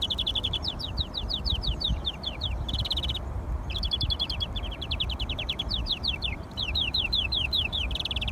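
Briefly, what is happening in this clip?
Caged European greenfinch singing almost without pause: runs of fast rattling trills alternating with drawn-out wheezy buzzing notes. A low rumble of wind on the microphone lies underneath.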